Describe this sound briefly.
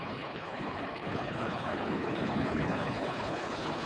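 Boeing 737-800 CFM56 turbofan engines running as the airliner rolls along the runway after touchdown: a steady rumble with a faint high whine that slowly rises in pitch.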